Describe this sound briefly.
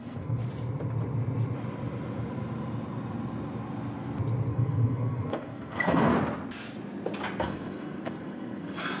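Kitchen cupboard and refrigerator doors being opened and shut.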